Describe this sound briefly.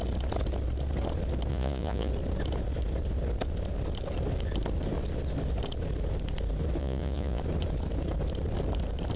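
Jeep CJ7 driving slowly over a rough dirt trail: a steady low engine and wind rumble, with wind buffeting the hood-mounted camera's microphone and frequent small knocks and rattles from the bumps.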